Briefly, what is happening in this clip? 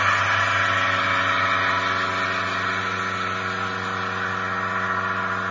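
Milking machine's 1.5 HP vacuum pump, belt-driven by an electric motor, running steadily.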